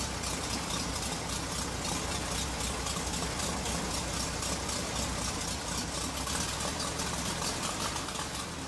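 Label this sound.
car engine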